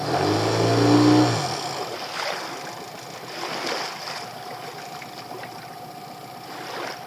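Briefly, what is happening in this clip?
Spinning reel being wound in fast as a lure is retrieved.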